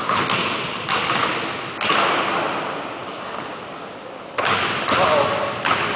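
Basketballs bouncing on a hardwood gym floor: a series of sharp thuds at uneven intervals, echoing in a large gym, with a quieter gap in the middle.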